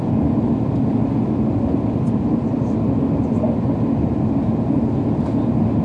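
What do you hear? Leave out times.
Steady running noise inside a high-speed train cabin at speed: an even low rumble and hum of the train, with a few faint clicks.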